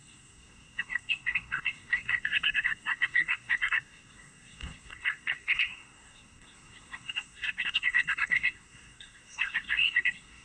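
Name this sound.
bulbul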